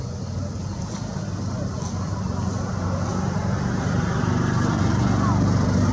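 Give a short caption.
A steady low engine drone, like passing motor traffic, with people's voices in the background.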